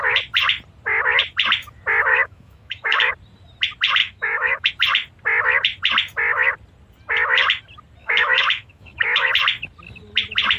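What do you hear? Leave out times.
Male common quail calling: short, sharp notes repeated over and over in quick runs.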